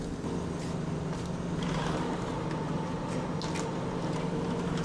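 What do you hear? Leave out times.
Steady hum with a few sharp knocks and clatters as a glass-door drink cooler is opened and shut and soda cans are handled.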